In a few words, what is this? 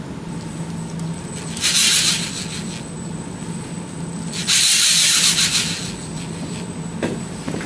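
robot motors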